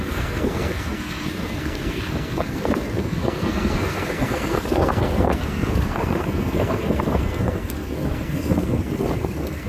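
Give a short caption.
Wind buffeting the microphone of a moving e-bike: a low, rushing noise that swells and drops in irregular gusts.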